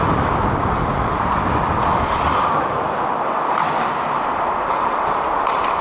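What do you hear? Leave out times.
Ice hockey play on a rink: a steady scrape of skates and arena noise.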